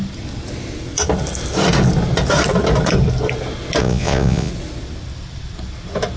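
Metal spoon clicking and scraping against glass jars as soft bear grease is scooped out and spooned into a jar: a few sharp clicks and a stretch of scraping in the middle, quieter near the end.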